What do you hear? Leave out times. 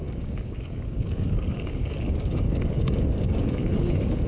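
Mountain bike descending rocky slickrock and dirt singletrack, heard from a helmet- or bike-mounted GoPro: a steady rumble of tyres over rock and wind on the microphone, with occasional knocks and rattles.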